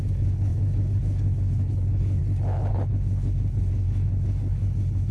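A steady low buzzing over the pickup's idling engine, with a brief louder noise about three seconds in; the buzzing is put down to a shorted turn-signal (blinker) switch.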